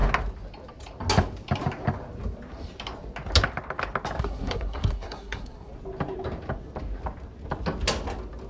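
Foosball play: the hard ball is struck by the men and knocks against the table walls, while the rods slide and bang in their bearings. The result is a run of irregular sharp clacks and thuds, with a few louder shots about one and a half seconds in, three and a half seconds in, and near the end.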